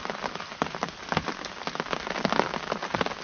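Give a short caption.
Rain falling on a pop-up hunting blind: a steady hiss with many irregular drop taps on its roof and walls.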